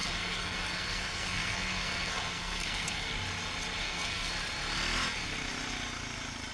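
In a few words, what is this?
ATV engine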